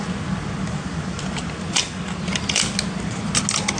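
Sharp plastic clicks as an Auldey Mini 4WD's plastic body is unclipped and lifted off its chassis: one click about halfway through, another shortly after, and a quick run of small clicks near the end.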